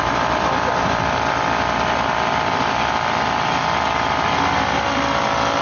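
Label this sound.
engine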